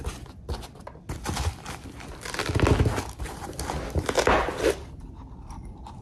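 Packing paper crinkling and rustling as glassware is handled and lifted out of a foam-lined box, with a sharp click about four seconds in. The handling stops a couple of seconds before the end.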